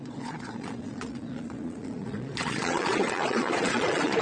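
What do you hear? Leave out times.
Water splashing and sloshing in a basin as a hand scrubs a muddy toy truck under the surface.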